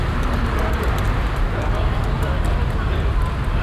cologne, altstadtufer, unter deutzer brücke
unter der deutzer bücke, mittags, fahrzeuge und strassenbahnüberfahrt
soundmap nrw: social ambiences/ listen to the people - in & outdoor nearfield recordings
29 December 2008, 17:02